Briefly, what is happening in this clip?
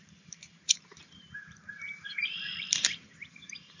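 Small songbirds chirping and singing, with short whistled notes scattered throughout.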